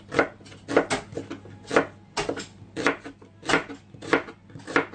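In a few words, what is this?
knife chopping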